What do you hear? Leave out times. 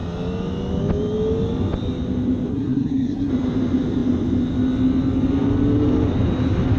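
Kawasaki ZX-25R's 250 cc inline-four engine running on a ride.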